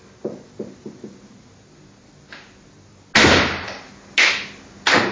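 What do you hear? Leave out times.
Shots from a WE Glock 33 Advance gas blowback airsoft pistol firing 6 mm BBs: four loud sharp cracks with a short fading tail.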